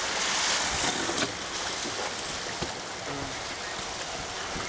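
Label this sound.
rushing water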